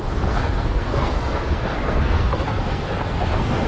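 Wind buffeting the microphone aboard a sailboat under way, over the rush of water along the hull.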